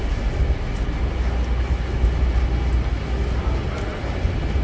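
Steady low rumble of background noise inside a large warehouse hall, with no distinct events.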